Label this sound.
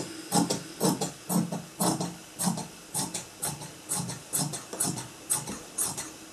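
scissors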